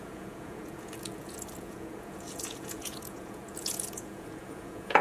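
A thin stream of water poured onto flour-coated chicken pieces in a stainless-steel bowl, faint splashing and dribbling in short spells, brightest about two and a half and three and a half seconds in. The water wets the dry cornflour and chilli coating so it will mix into the chicken.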